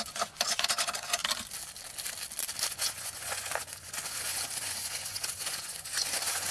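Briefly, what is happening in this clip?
Clear plastic polybags crinkling and rustling as they are handled and opened, with frequent sharp clicks and clacks of small plastic Micronauts toy parts being taken out and set down.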